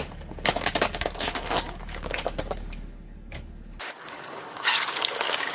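Car tyre rolling over a plastic tub of laundry detergent capsules: dense crackling and crunching over a low rumble. About four seconds in the sound cuts off abruptly, then the tyre crushes paper cups of water beads with more crackling and crunching.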